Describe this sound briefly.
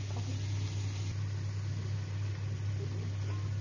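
Potato wedges frying in hot oil in a metal kadhai, a steady sizzle, with a metal spatula clicking and scraping against the pan now and then as they are turned. A steady low hum runs underneath.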